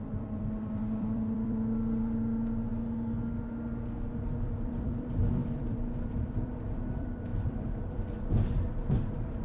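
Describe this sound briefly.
City bus heard from inside the cabin: a steady mechanical hum from the bus's running machinery, with scattered clicks and rattles.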